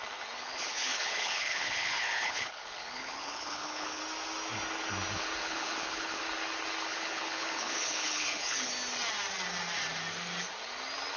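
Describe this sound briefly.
Small power tool's rotating saw blade cutting into a stainless steel hose clamp. Its motor hum sags in pitch each time the blade bites, with several spells of harsh grinding.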